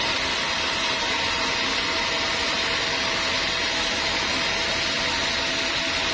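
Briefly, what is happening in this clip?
Band sawmill running steadily as its blade cuts through a teak log, a continuous whining hiss.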